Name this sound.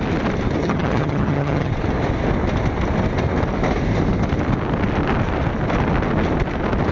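roller coaster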